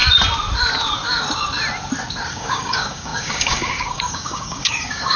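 Birds chirping and calling in the trees, many short overlapping calls, with a few sharp clicks near the end.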